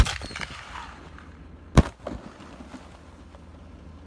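Excalibur aerial shell fired from a reloadable mortar tube: a sharp bang as the lift charge launches it, then, about two seconds later, a slightly louder bang as the shell bursts in the air.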